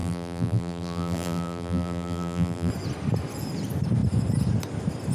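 Outdoor bird ambience: scattered high, short bird chirps over an uneven low rumble, with one brief steady whistle-like tone about half a second in.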